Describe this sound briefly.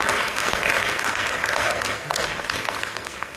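Congregation applauding, faint.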